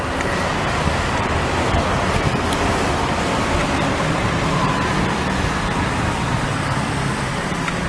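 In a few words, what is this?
turboprop engine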